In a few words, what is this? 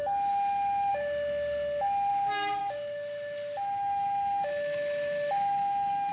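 level crossing alarm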